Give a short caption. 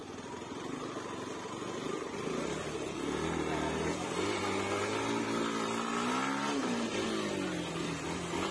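Motorcycle engine running under a low, uneven throttle through deep mud, its note rising and falling as the revs change.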